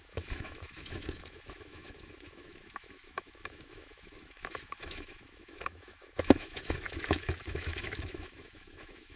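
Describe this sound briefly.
Downhill mountain bike ridden fast down a leaf-covered dirt trail: a steady rush of wind and tyre noise, broken by sharp knocks and rattles from the bike over bumps.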